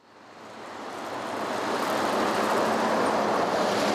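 Road traffic noise from a bus coming along the road: a steady rush of engine and tyre noise that fades in and grows louder over the first two seconds, then holds.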